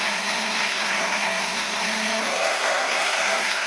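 Engine of a modified off-road 4x4 running under load as it drives through deep mud ruts, with a hiss over it. The revs climb about two and a half seconds in and drop back near the end.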